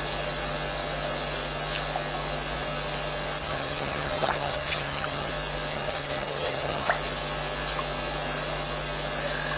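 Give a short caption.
A chorus of night insects trilling steadily in a high, evenly pulsing drone, with a few faint short chirps over it.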